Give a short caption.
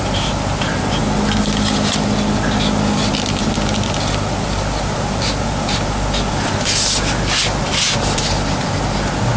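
Hands and tools working small pieces of English bridle leather on a cutting mat: scattered brief scratching and rubbing sounds with a few light clicks.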